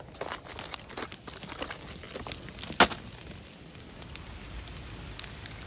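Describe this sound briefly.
Aluminium foil crinkling and crackling as it is folded around asparagus by hand, with sharp clicks and crumples.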